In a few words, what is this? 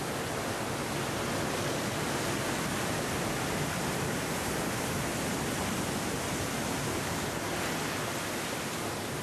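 ocean waves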